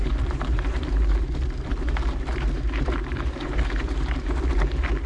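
Steady low rumble with many small clicks and rattles, the kind of noise heard while moving along.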